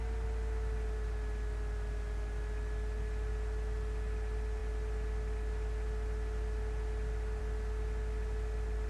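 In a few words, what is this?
ringing tone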